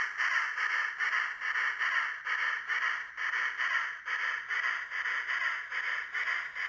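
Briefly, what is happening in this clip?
Steam-locomotive sound from an N-scale Union Pacific Big Boy model's DCC sound decoder through its small onboard speaker: a steady steam hiss.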